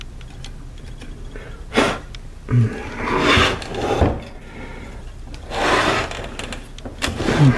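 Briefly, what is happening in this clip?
Scattered short rubbing and rustling noises with a few sharp clicks: hands handling wires and the power-supply chassis close to the microphone.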